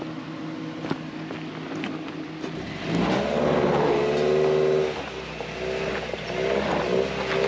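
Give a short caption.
Off-road vehicle engine idling.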